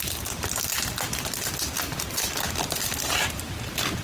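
Plastic packaging crinkling and tearing as a new pack of adhesive gilded gems is opened: a dense run of sharp crackles.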